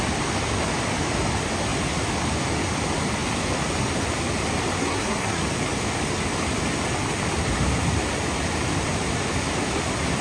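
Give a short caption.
Eagle Falls cascading over granite boulders: a steady rush of white water.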